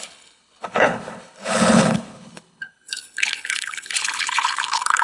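Thin pastry-cream base of milk, egg yolks, sugar and starch pouring from a glass bowl into a saucepan, a continuous splashing trickle from about three seconds in. Before it come a single sharp knock about a second in, the loudest sound, and a short scuff.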